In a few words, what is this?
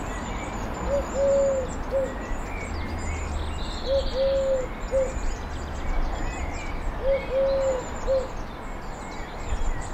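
dove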